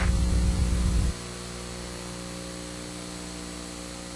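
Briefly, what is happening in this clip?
The last claps of an audience's applause in the first moment.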